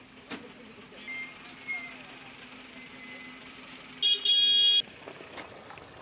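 A vehicle horn gives a quick toot and then a longer blast of under a second, about four seconds in, the loudest sound here. A steady low engine hum runs underneath.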